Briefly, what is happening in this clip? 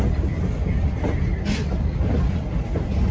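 Passenger railroad car rolling on the rails: a steady low rumble from the wheels and track, with scattered clicks and knocks of the wheels over rail joints.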